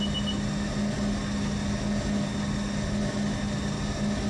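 Haas TM-1 tool room mill running its spindle at about 2,500 rpm during a facing pass. It makes a steady machine hum with a regular pulsing, the cutter only just grazing the top of the stock.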